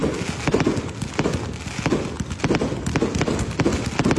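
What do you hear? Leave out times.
Fireworks display.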